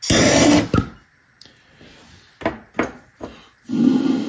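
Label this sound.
gas torch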